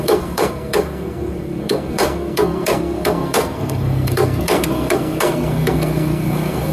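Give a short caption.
Light, rapid hammer taps on a flat screwdriver set against the clutch centre nut of a Honda CD70 engine, driving the nut tight without a socket.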